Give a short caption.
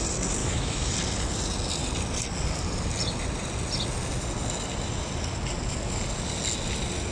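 Outdoor ambience: a steady low rumble with a faint, even high-pitched hiss.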